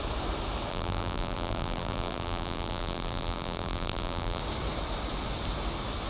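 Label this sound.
rain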